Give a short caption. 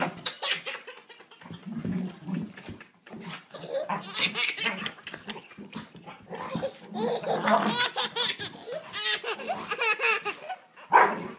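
Baby laughing hysterically in repeated fits, with short pauses between them.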